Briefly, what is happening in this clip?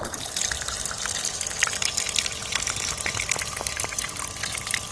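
Water gushing from the outlet pipe of a small homemade water pump and splashing onto wet mud, a steady pouring sound.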